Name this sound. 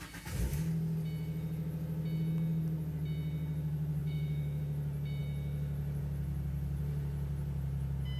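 car engine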